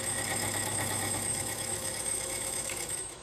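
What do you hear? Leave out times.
Vertical milling machine running a 1.25-inch annular cutter into a clamped part, with a steady motor and spindle hum and cutting noise.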